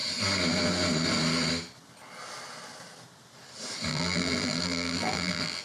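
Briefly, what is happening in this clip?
A person snoring.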